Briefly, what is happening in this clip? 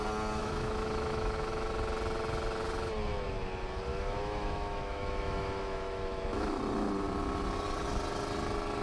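Yamaha RX-King 135's two-stroke single-cylinder engine running under way. Its note holds steady for stretches.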